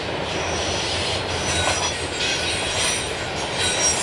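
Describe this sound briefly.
Freight cars of a passing train rolling by: a steady noise of steel wheels on rail with a rhythmic clickety-clack of the wheelsets.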